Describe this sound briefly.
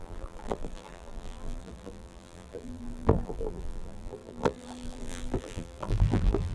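Small waves slapping against the hull of a bass boat, with several sharp knocks.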